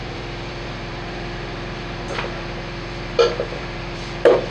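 Stainless steel cooking pot and lid clanking twice as the lid is handled to open the pot, the second clank louder, over a steady background hum.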